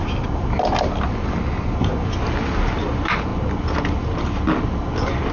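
Steady low rumble inside a commuter train waiting at the platform, with a few sharp clicks and knocks, the loudest a little past three seconds in.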